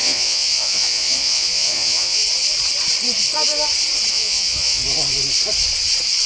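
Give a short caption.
Insects chirring in the scrub.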